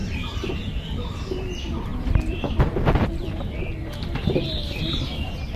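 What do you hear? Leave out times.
Birds chirping over and over in the background.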